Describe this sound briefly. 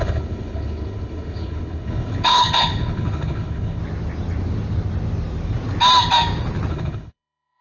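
Pheasant calling.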